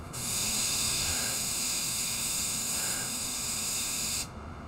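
Gravity-feed airbrush spraying, one steady hiss lasting about four seconds that starts just after the opening and cuts off sharply.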